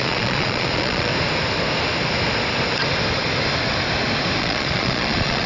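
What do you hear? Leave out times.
Waterfall pouring down a rock chute into a pool: a steady rush of falling water.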